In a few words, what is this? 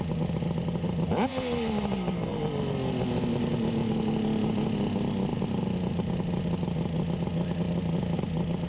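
motorcycle engine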